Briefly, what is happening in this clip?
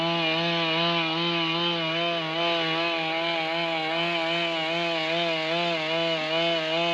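Stihl MS 382 two-stroke chainsaw running at high revs, cutting through big timber.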